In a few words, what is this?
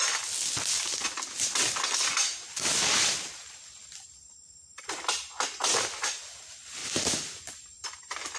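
pole sickle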